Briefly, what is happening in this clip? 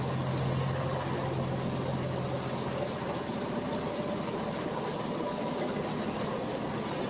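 Detroit DD15 inline-six diesel of a Freightliner Coronado SD122 truck running steadily under way, a low engine hum over even road noise.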